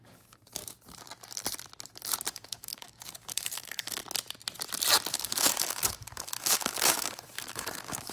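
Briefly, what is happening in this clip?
Foil wrapper of a 2017 Playoff football card pack crinkling and tearing as it is ripped open by hand. It starts after a short pause.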